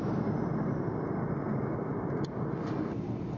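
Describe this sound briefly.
Steady engine and airflow noise of an airliner heard inside the cabin.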